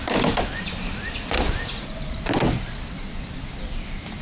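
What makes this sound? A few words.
footsteps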